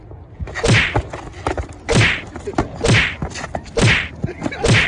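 Pillow fight: pillows swung hard and striking, five swishing whacks about a second apart.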